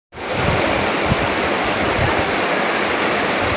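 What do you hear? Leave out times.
Shallow mountain river rushing steadily over stones and rocks.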